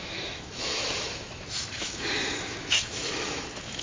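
Soapy water swishing and dripping in a plastic tub as a gloved hand lifts two brass clock chains out of it, with two short sharp clicks about a second apart past the middle, the second louder.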